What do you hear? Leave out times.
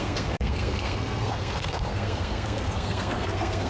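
Seawater lapping and trickling against shore rocks, over a steady low rumble, with two brief dropouts in the sound.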